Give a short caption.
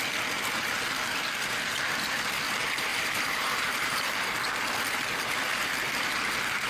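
Model train running on its track, heard from a camera riding on one of its cars: a steady rolling noise of wheels on the rails, with faint clicks.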